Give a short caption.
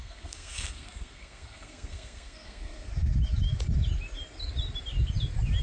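A small songbird singing a quick run of short chirps, over gusty low rumbling of wind on the microphone.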